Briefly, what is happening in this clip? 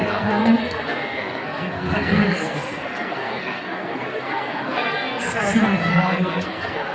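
Crowd of spectators chattering, many voices talking over one another, with a few nearer voices standing out now and then.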